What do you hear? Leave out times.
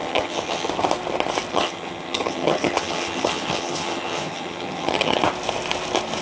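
Plastic bubble wrap handled and crinkled: irregular sharp crackles and pops.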